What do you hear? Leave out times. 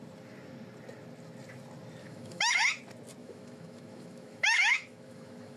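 Alexandrine parakeet screeching.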